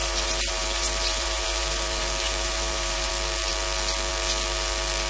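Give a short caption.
Steady electrical mains hum and buzz over hiss in the recording, a stack of even tones that never changes, with a few faint ticks.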